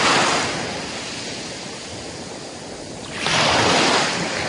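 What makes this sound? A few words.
ocean waves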